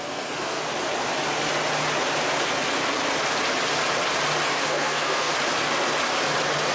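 Lionel Legacy Acela O-gauge model train running past at high speed close by: a steady rushing noise of its wheels on the track, swelling about half a second in, with a faint low hum under it.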